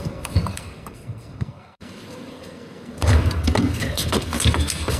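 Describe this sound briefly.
Table tennis rally: the celluloid ball clicking sharply off the bats and table in quick succession.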